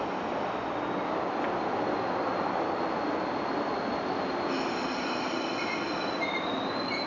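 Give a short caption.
An East Rail line electric multiple unit pulling into the platform with a long high wheel-and-brake squeal over a steady rushing noise.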